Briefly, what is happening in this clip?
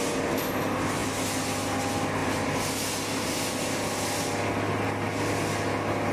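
Steady machine drone of hydraulic chassis-straightening equipment running while the sagging rear of a truck chassis is pushed up into alignment: a constant low hum with a hiss over it.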